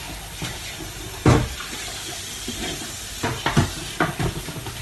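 A saucepan being washed at a kitchen sink under a running tap. Water runs steadily, with one loud clank about one and a half seconds in and a few lighter knocks a couple of seconds later.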